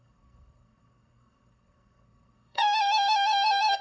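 RadioShack NOAA weather alert radio sounding its alert tone when its button is pressed: a loud, buzzy, steady-pitched beep with a fast flutter, starting near the end and lasting about a second. A faint steady high tone is heard before it.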